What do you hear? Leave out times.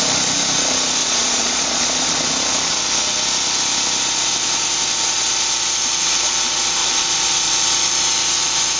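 Milling machine spindle running steadily as a quarter-inch end mill roughs out the waste material between the spokes of a brass gear, with a steady high hiss.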